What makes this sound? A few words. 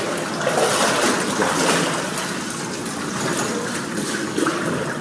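water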